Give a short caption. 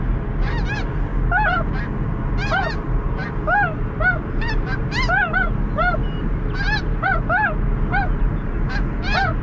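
Snow geese calling overhead: a continuous chorus of short, high, nasal honks at many pitches, overlapping.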